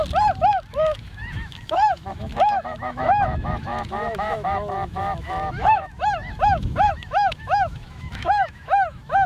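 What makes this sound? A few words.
snow goose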